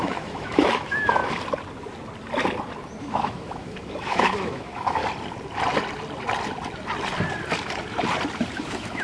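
Shallow muddy water splashing as a man wades through it and sweeps his hands and a bamboo-framed mesh net through the water. There are irregular splashes about once a second.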